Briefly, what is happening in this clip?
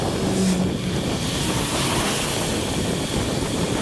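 Steady wind buffeting the microphone of a bike-mounted camera, over road and traffic noise on a wet street, with a few brief swells as the ride goes on.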